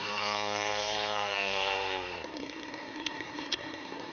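Radio-controlled 3D Fly Edge aerobatic plane's motor and propeller running, its pitch falling slightly as it passes, then fading to a fainter hum about halfway through. Two short sharp ticks come a little later.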